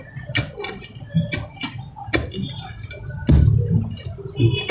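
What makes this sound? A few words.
digging tool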